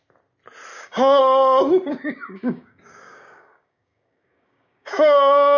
Old mans scream